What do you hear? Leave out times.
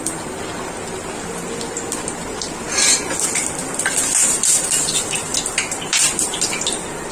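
Bread slices frying in hot oil in an iron kadhai with a steady faint sizzle.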